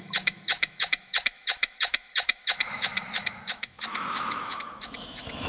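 Rapid, even ticking, about six or seven ticks a second, fading out about three and a half seconds in and giving way to a soft hiss.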